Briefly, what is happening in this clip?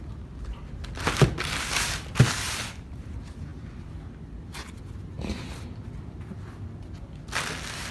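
Clear plastic packaging bag crinkling faintly in a few short bursts as it is handled.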